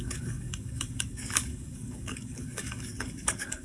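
Notebook paper being handled and pressed into a fold: faint, irregular crinkles and small clicks of paper, over a steady low hum.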